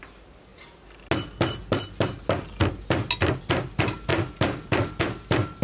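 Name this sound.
mortar and pestle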